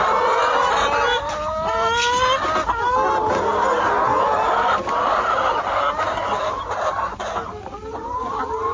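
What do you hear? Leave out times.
A flock of brown laying hens clucking and calling together, many overlapping calls.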